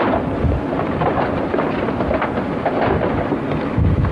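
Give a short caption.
Irregular knocks, clunks and a few heavier thumps as wooden boards and boxes are dumped into a hatchback's boot.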